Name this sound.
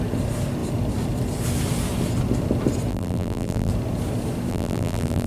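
marker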